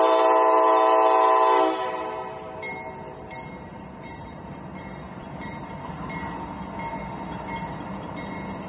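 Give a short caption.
CSX freight locomotive's air horn sounding four blasts, long, short, long, short, as it approaches a grade crossing. Between the blasts, the low rumble of the approaching train slowly grows, and a crossing bell dings steadily in the background.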